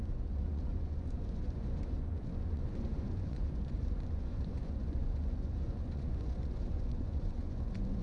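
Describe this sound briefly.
Car driving at highway speed, heard from inside the cabin: a steady low rumble of road and engine noise.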